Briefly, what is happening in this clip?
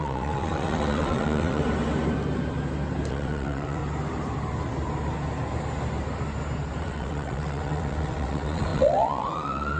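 Fire truck siren on the wail setting.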